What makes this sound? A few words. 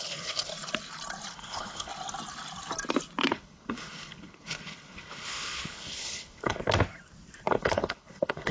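pouring water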